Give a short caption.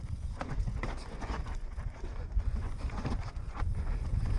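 Wind buffeting an action camera's microphone as a mountain bike descends a rocky singletrack at speed, with tyres rolling over stones and the bike rattling in many short knocks over the bumps.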